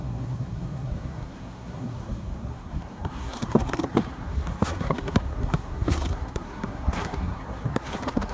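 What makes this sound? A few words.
footsteps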